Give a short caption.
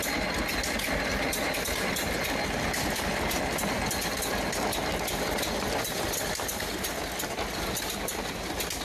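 Antique hit-and-miss gas engine running with a quick, steady mechanical beat.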